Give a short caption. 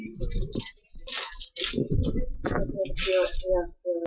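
Kitchen knife chopping garlic on a plastic cutting board, giving light, irregular clicks of the blade against the board. Indistinct talking runs over it and is the loudest sound.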